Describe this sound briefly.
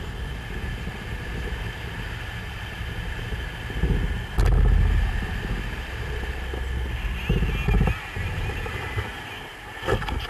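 Wind rushing over an action camera's microphone in paraglider flight, a steady rumble.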